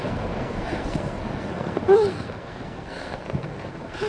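A woman's breathing with one short, high whimper about two seconds in, over a steady background hiss.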